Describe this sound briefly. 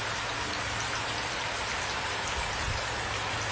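Steady rainfall with two low rolls of thunder.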